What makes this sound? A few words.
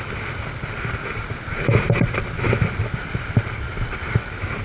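inline skates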